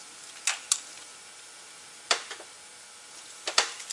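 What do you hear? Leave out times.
Hand ratchet clicking in quick runs as 10 mm bolts are turned out, with a few single metal clicks and clinks between the runs.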